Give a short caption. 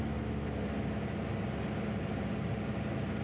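Light single-engine aircraft's piston engine and propeller heard from inside the cockpit, running steadily on final approach.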